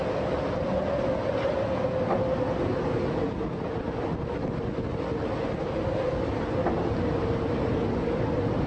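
Strong storm wind buffeting the microphone, with a steady howling tone running through it, over the rush of heavy breaking seas.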